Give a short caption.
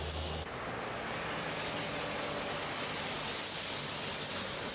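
Heavy diesel trucks going by close at hand.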